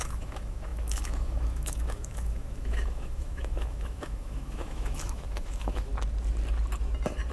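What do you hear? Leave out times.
Close-miked chewing and crunching of crisp fried food, with irregular sharp crunches scattered throughout over a steady low hum.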